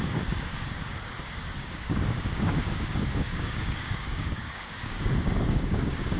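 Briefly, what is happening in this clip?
Heavy hurricane rain and strong wind, with gusts buffeting the microphone in a low rumble.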